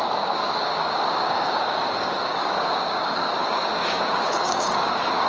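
Evening woodland ambience: a steady, high-pitched cricket drone, with one brief, louder, very high chirp of a few quick pulses about four and a half seconds in.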